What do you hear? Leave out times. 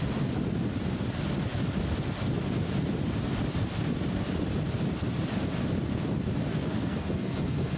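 Motorboat engine running steadily under way, with wind buffeting the microphone and water rushing past the hull.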